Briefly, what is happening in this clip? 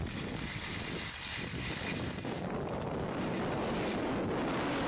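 Loud, steady wind buffeting a phone's microphone during a fast ski descent, mixed with the hiss and scrape of skis on packed snow.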